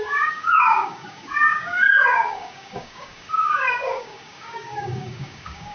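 A cat meowing in three short bouts of cries that fall in pitch, heard faintly in the background.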